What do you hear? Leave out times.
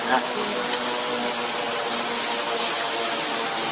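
Steady, high-pitched drone of insects, with a few soft clicks and taps.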